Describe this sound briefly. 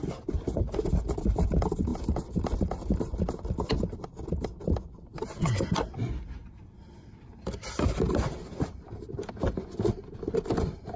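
Hands and a screwdriver working on a plastic HVAC blend-door actuator and its housing: irregular clicks, knocks and scraping as the actuator is fitted back on.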